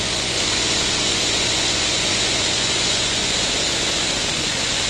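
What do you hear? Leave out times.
Small home-machined elbow engine running fast at full throttle on compressed air. It makes a steady hiss of exhausting air over a continuous mechanical whir from its pistons and flywheel.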